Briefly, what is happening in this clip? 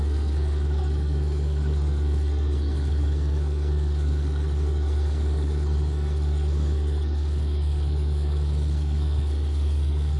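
Truck-mounted borewell drilling rig running under load with a loud, steady heavy drone while it drills.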